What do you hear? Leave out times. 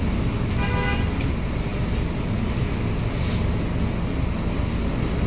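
Inside a city bus in slow, stop-start traffic: a steady low rumble of running and road noise.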